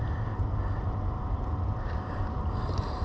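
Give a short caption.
A steady low rumble, with faint light rustles and clicks from fingers tying a rig on fishing line close to the microphone.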